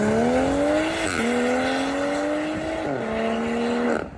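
Car engine accelerating hard, its pitch climbing through the gears with two quick upshifts, then holding steady before cutting off abruptly near the end.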